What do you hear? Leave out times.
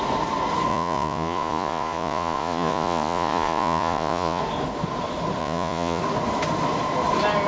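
Inside a moving SMRT Kawasaki C151B metro car: the steady rumble of the wheels on the rails with the whine of the traction equipment.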